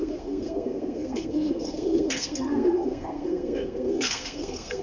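A flock of domestic pigeons cooing, many low coos overlapping continuously. A couple of brief rustles come about two and four seconds in.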